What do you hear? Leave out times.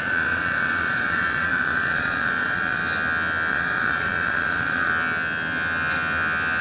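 Red electric beard clipper running with a steady buzz while it trims the mustache.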